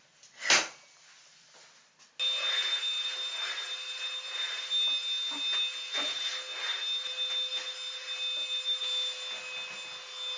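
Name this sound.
vacuum cleaner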